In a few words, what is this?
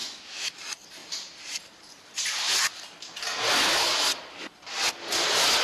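adhesive tape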